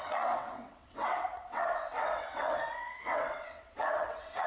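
Golden retriever barking repeatedly, about eight loud barks roughly half a second apart, some drawn out with a sliding pitch. It is excited alert barking at someone arriving at the house.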